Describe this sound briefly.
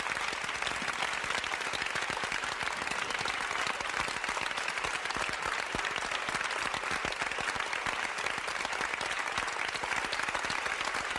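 Crowd applause.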